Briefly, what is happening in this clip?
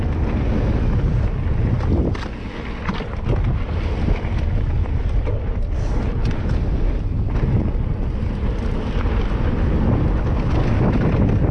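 Wind rushing over the microphone and the rumble of mountain bike tyres on a rough trail, with frequent quick clicks and rattles from the bike jolting over the ground.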